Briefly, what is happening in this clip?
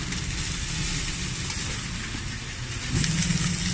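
Vegetables sizzling steadily in a pan on a gas stove.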